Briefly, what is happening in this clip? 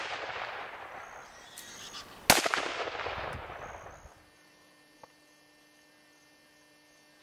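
Three gunshots.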